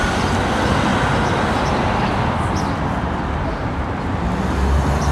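Steady city street traffic noise, with a deeper low rumble swelling near the end and a few faint short high chirps.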